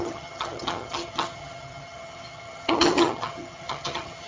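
Metal clicks and rattles of a tap being fitted into a milling machine's chuck and tightened by hand, with a louder cluster of clicks about three seconds in. A faint steady hum runs underneath.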